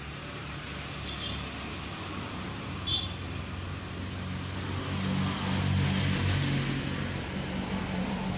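A motor vehicle running, a low engine hum that grows louder and peaks about five and a half seconds in, with a second swell near the end.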